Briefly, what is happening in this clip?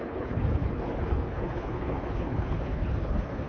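Jet aircraft engines rumbling steadily.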